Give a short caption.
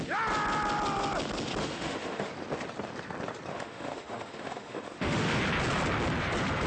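Dense, continuous rifle and light-machine-gun fire, rapid shots overlapping without a break.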